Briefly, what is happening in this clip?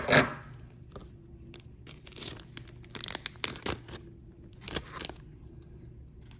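Thin plastic penny sleeve crinkling and rustling between the fingers as a trading card is slid into it, in several short, irregular bursts of crackle.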